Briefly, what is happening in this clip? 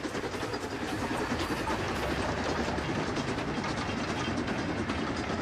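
OO gauge Robinson A5 4-6-2 tank locomotive model.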